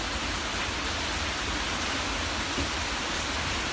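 Heavy wind-driven rain pouring steadily onto a house roof and yard: an even hiss with a low rumble underneath.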